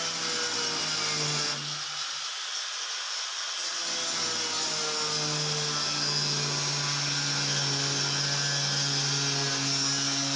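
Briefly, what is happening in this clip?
Hand-held power tool cutting a round hole in a ceiling board, with a constant high grinding hiss.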